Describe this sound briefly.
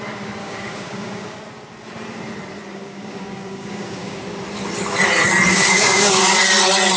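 Two-stroke racing kart engines revving up and down as they run, their pitch rising and falling again and again.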